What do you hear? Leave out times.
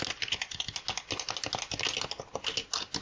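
Fast, continuous typing on a Happy Hacking Keyboard (HHKB), a rapid run of key clacks broken by a few brief pauses. It is picked up by a smartphone headset microphone.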